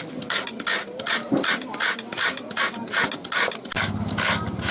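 Coconut half being scraped against the serrated grater of a boti, a rhythmic rasping of about two and a half strokes a second as grated coconut falls onto a steel plate.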